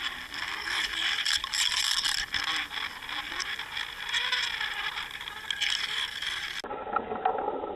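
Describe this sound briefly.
Scraping and rustling with sharp clicks and knocks, picked up underwater through the housing of a camera rig drifting over the seabed.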